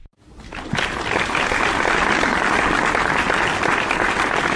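Crowd applause: many hands clapping. It swells in within about a second after a brief silence, then holds steady.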